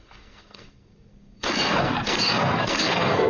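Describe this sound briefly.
Beretta 1301 Tactical 12-gauge semi-automatic shotgun firing high-brass #5 shot.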